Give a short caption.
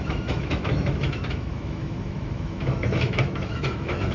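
Diesel engine of a single-drum road roller running steadily.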